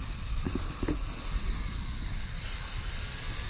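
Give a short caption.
Axial Capra RC crawler's electric motor and geartrain whining, the pitch rising and falling with the throttle. Tyres click and crunch over gravel and sticks, over a low rumble.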